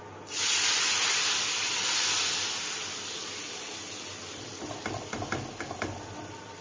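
Hot tadka of oil with mustard seeds, cumin and dried red chillies poured onto kadhi: it sizzles loudly the moment it hits, about half a second in, and the hiss slowly dies away. Near the end there is a quick run of about six short clicks.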